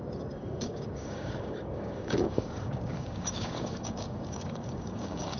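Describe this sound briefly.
Steel truck snow chain links clinking and jangling in short, scattered bursts as the chain's inside hook is worked loose behind the tire.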